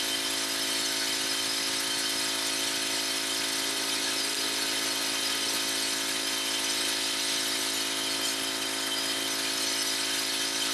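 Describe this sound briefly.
Pressure washer running steadily at an even pitch: the motor's drone with a hiss over it, the sound of the pump working as water sprays on the driveway.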